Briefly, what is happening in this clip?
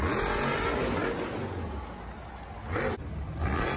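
Monster truck engines, supercharged V8s, revving up and dropping back again and again as the trucks drive and pull wheelies. The sound changes abruptly several times.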